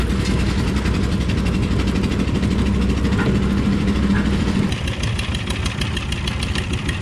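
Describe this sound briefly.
A concrete mixer's engine running steadily, driving the drum, with a continuous low rumble and rattle.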